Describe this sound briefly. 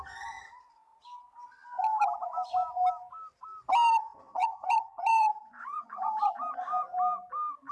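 Bangkok-strain zebra dove (perkutut) singing.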